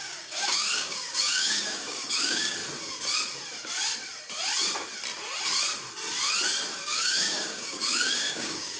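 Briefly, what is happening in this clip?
Kyosho Mini-Z RC car's small electric motor whining in a high pitch, rising again and again as the car accelerates out of corners and dropping back as it lifts off.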